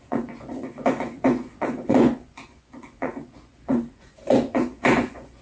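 Hand screwdriver driving screws that fix the handle to the plastic frame of a Nilfisk Core 140 electric pressure washer: a run of irregular short clicks and scrapes, two of them louder, about two and four and a half seconds in.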